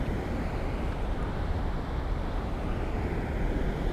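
Dam outflow: water rushing from the outlet gates into the channel below, a steady, even rush.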